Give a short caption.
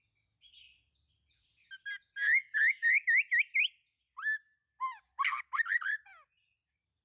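White-rumped shama, a young bird just out of its spotted juvenile plumage, singing in loud bursts of rapid, sharp repeated notes, with quieter scattered twittering in between.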